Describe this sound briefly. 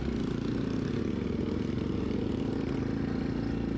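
Small single-cylinder motorcycle engines running steadily at low revs as the trail bikes ride along, the engine note rising and falling a little with the throttle.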